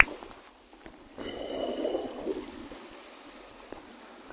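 Two sharp, loud clicks in quick succession, then faint rustling with a brief faint high tone about one and a half seconds in.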